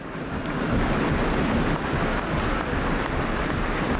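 Large audience applauding, swelling over the first second and then holding steady.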